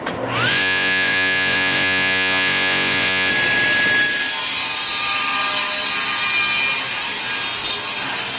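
Table saw starting up, its motor whine rising in pitch over about a second and then holding steady as the blade spins free. From about four seconds in, the blade rips a thin strip off a block of wood, and a harsher, louder cutting noise takes over.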